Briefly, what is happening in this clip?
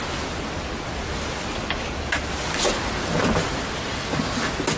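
Scattered clicks and light knocks of small objects being handled.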